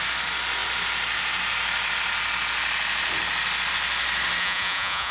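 Electric split-end hair trimmer (corte bordado machine) running as it is drawn along a lock of hair: a steady whirring hiss that cuts off sharply at the end.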